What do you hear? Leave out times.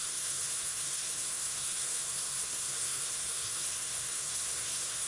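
Bathroom sink tap running steadily.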